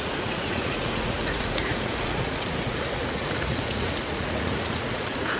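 Wood embers of an open cooking fire crackling: a steady hiss with scattered small pops.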